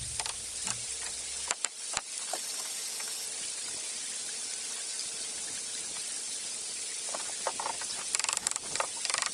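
Creek water running steadily over rocks, a soft even rush. A few scattered clicks and knocks sound near the end.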